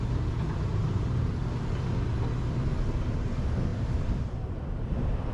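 Large floor fan blowing: a steady rush of air with a low hum, thinning briefly about four and a half seconds in.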